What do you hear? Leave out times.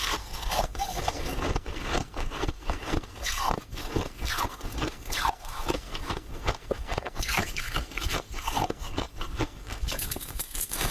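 Soft, snow-like freezer frost being bitten and chewed close to the microphone: a continuous run of crisp crackling crunches.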